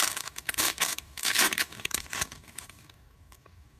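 Foil wrapper of a Topps Chrome baseball card pack tearing and crinkling as it is ripped open by hand, in a series of loud crackles that stop about two and a half seconds in.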